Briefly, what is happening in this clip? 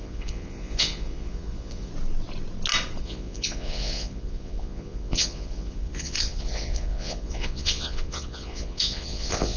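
A person biting into and chewing crisp jujube fruits: irregular sharp crunches scattered among chewing sounds.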